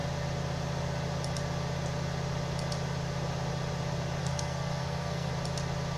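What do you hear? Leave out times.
Steady low electrical hum and hiss from a computer recording setup.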